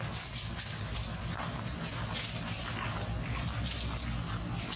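Baby long-tailed macaque giving soft cries, a string of short, high squeaks at irregular intervals.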